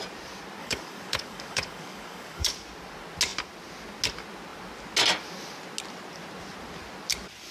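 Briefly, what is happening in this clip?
Metal parts of a riding-lawnmower transmission clinking and knocking as it is put back together by hand, in scattered sharp strikes.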